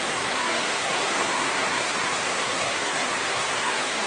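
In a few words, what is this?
rain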